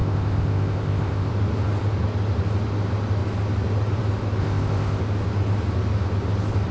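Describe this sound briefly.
Steady low machine hum with a few faint, scattered clicks.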